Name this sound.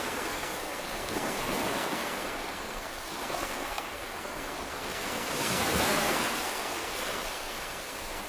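ocean waves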